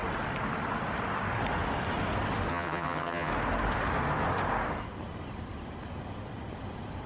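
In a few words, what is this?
traffic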